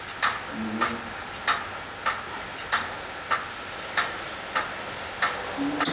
Clocking In Machine (1920)
This is the sound of a factory clocking in machine from 1920.
clock, industrial